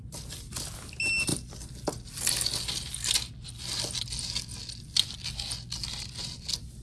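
Costume jewelry being handled: metal chains and pieces clinking and tapping, with rustling. One small metallic ping rings out about half a second in.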